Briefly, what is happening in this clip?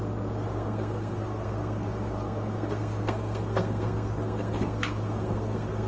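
Laguna Revo 18|36 wood lathe being brought up to speed by its speed dial, spinning a large walnut-and-resin blank: a steady hum.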